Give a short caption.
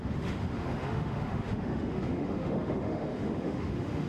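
Hong Kong double-decker electric tram running along its tracks, heard from the upper deck as a steady loud rumble mixed with wind buffeting the microphone.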